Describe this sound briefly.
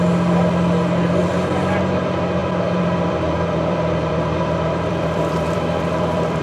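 A heavy truck's diesel engine running steadily, a constant low drone with a hum above it.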